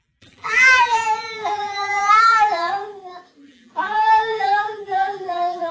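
A cat yowling: two long, drawn-out calls of about three seconds each, wavering in pitch, with a short pause between them.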